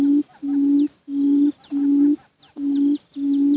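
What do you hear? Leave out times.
Buttonquail calling.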